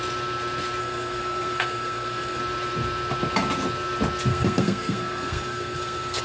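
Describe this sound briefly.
Steady electrical hum holding a low tone and a higher whine, with a handful of scattered clicks and short knocks.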